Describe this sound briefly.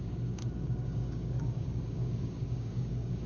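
Steady low mechanical hum of a running motor.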